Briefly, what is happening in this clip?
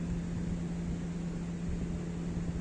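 A machine's steady low hum, holding one pitch, over an even rushing hiss.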